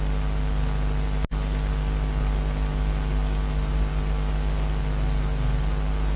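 Steady electrical mains hum with a hiss behind it, cutting out completely for an instant about a second in, an audio glitch in the recording.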